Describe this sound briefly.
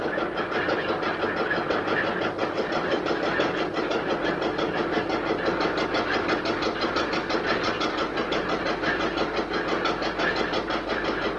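Drilling rig machinery running steadily, an engine-like clatter with a fast, even pulse, as drill pipe is worked on the rig floor.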